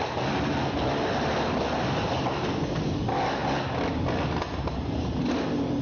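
Engines of a group of motorcycles and quad bikes running close by at low speed, loud and steady.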